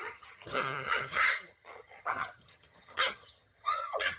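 Cavalier King Charles Spaniel and Bluetick Coonhound play-fighting, giving a run of short barks and yelps, with a high falling whine about four seconds in.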